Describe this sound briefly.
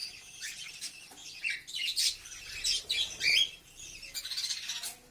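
A flock of budgerigars and cockatiels chirping and squawking with many short, high calls.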